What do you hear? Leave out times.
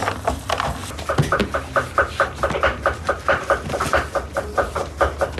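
Hands squelching and rustling through chopped raw meat and onion filling in a plastic tub.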